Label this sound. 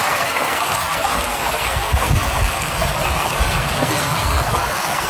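stream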